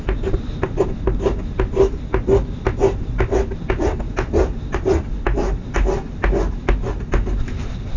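Chalk scratching on a blackboard in quick, even, repeated strokes, about three or four a second, as short parallel hatching lines are drawn.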